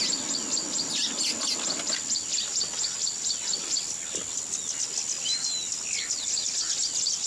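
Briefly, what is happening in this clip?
Bush ambience.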